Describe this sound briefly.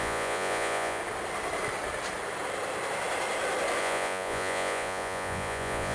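Passenger rail coaches rolling past, with a steady rumble and the wheels clacking over the rail joints.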